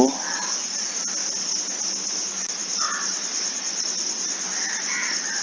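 Steady high-pitched background chirring or hiss, well below the level of the voice, with a few faint brief sounds over it.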